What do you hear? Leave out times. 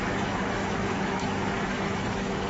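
Steady low electrical hum over faint room noise, with soft irregular clicks of knitting needles as stitches are worked.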